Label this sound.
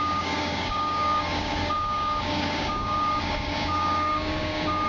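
backup alarm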